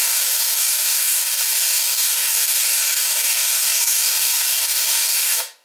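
Witschi ALC 2000 watch water-resistance tester hissing steadily as air is drawn out of its sealed chamber for the vacuum stage of the test. The hiss cuts off sharply near the end, once the chamber reaches −0.7 bar.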